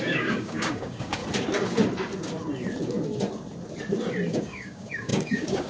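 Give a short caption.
A large flock of domestic pigeons cooing together in overlapping calls, with a few sharp clicks scattered through.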